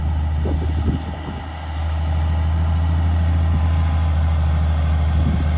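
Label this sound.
tractor engine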